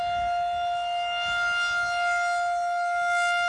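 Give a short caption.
Federal Signal 2001-SRN rotating electromechanical tornado siren sounding a steady full alert tone at constant pitch. The tone swells and eases gently as the horn rotates.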